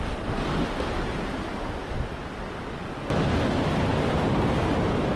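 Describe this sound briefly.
Sea surge washing through a rocky gut, with wind buffeting the microphone.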